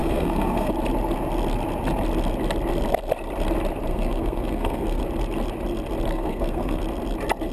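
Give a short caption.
Trek Rumblefish mountain bike rolling fast down a dirt trail: a steady rumble of tyre and rushing-air noise on the bike-mounted camera, with a few sharp knocks as the bike rattles over bumps.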